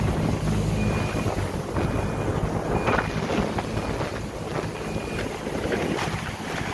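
Boat motor running steadily, with wind buffeting the microphone.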